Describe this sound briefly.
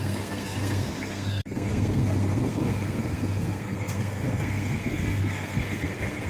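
Rice combine harvester running steadily as it cuts rice, a steady low engine drone with machine noise over it.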